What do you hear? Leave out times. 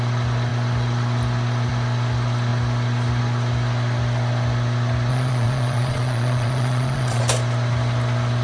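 Grizzly G0704 benchtop milling machine running with a steady hum while a drill in its chuck drills a hole pattern in a metal plate.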